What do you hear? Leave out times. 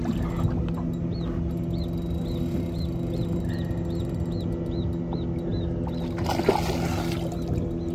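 Water splashing and pouring as a hooked yellow catfish is brought alongside a boat and gripped in the water, with a few sharp splashes standing out. A steady low hum runs underneath.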